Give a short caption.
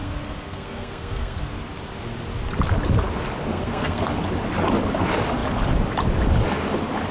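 Canoe paddles dipping and pulling through the water, with water sloshing along the hull and wind on the microphone. A few sharp knocks stand out.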